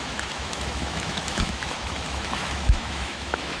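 Outdoor woodland ambience with faint scattered drips of rain ticking on leaves and a low rumble of wind on the microphone, broken by a single short low thump about three seconds in.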